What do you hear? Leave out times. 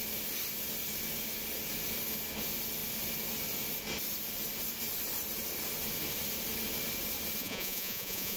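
Circular knitting machines running.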